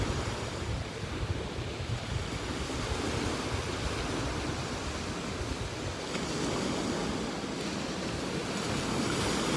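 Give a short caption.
Ocean surf washing onto a beach, with wind buffeting the microphone in a low rumble.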